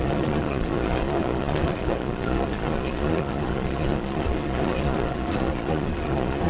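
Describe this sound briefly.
Tractor engine running under load while a John Deere 359 small square baler works behind it, its pickup and plunger making a steady, repeated mechanical clatter.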